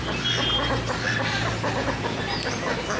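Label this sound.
poultry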